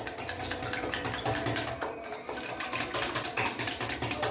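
Wire whisk beating a milk-and-egg mixture in a glass bowl: rapid, even clicking of the wires against the glass.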